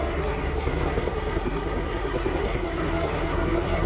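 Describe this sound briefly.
Small tractor's engine running steadily at low revs, an even low pulse.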